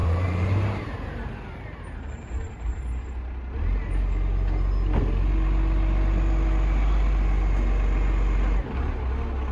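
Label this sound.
garbage truck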